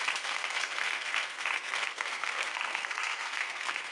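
Audience applauding, many hands clapping steadily at once.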